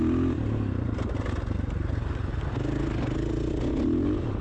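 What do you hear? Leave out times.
KTM 300 SX single-cylinder two-stroke dirt-bike engine being ridden, revving up and down over and over as the throttle is opened and closed, its pitch rising and falling continuously.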